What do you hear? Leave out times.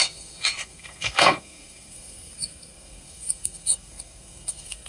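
Hard plastic parts of a Makita DCF203 cordless fan's battery housing being handled and unclipped: scattered clicks and short scrapes.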